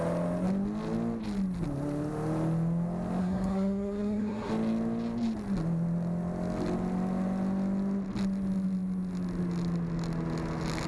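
Renault Clio 172's 2.0-litre four-cylinder engine heard from inside the cabin as the car accelerates on track. It revs up and shifts up twice, with the pitch dropping sharply about one and a half and five and a half seconds in, then runs at a steady, slowly falling pitch.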